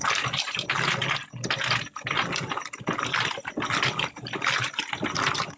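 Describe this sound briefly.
Electrolux LTM15 15 kg top-load washing machine agitating a load of jeans in soapy water: continuous churning and splashing of water around the agitator, with a low steady hum underneath.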